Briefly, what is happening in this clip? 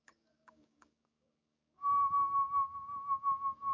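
Whistling: a long held note.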